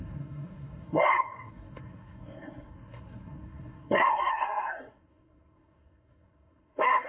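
Beagle puppy barking: one sharp bark about half a second in, a longer drawn-out bark a few seconds later that falls in pitch at its end, and two quick barks near the end.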